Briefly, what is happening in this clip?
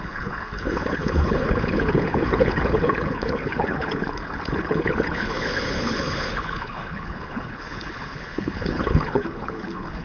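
Scuba diver's regulator breathing underwater in a slow cycle.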